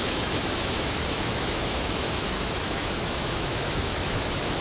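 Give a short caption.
Hurricane Sandy's rain and wind in woodland: a steady, even hiss of heavy rain over a low rumble of wind.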